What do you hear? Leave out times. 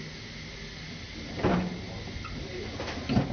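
Air impact wrench rattling in short bursts as front-wheel fasteners are undone, with sharp metallic clanks of tools in between.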